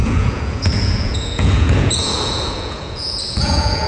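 Basketball in play on a court: the ball bouncing, several thumps, with short high-pitched squeaks of shoes on the floor.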